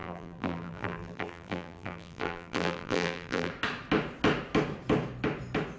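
A spoon banged over and over on a plastic toy kitchen: a steady run of sharp knocks, about three a second, loudest about halfway through.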